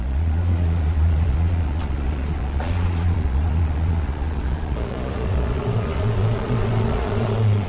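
Road traffic on a busy city street: a steady low rumble of passing cars and vans. From about halfway through until near the end, an engine's hum stands out above the rumble.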